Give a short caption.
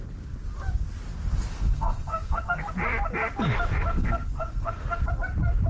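Goose honking.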